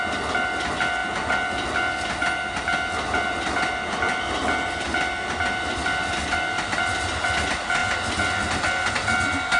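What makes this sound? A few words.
level crossing bell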